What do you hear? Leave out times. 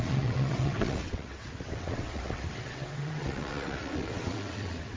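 Safari 4x4's engine running, its low hum shifting in pitch as it moves, with wind buffeting the microphone.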